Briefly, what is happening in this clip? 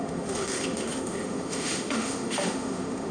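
Liquid ingredients poured and dripping into a stainless steel mixing bowl.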